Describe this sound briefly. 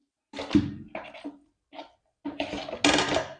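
Plastic tub of softened cream scraped and knocked against a stainless-steel bucket as the cream is emptied into it: a run of short scrapes and bumps.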